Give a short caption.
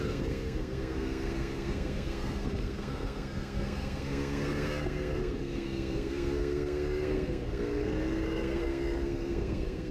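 KTM 1290 Super Duke R's V-twin engine through an Akrapovic exhaust, heard on board while riding. The revs climb and drop sharply again and again as the bike accelerates through the gears and rolls off for corners.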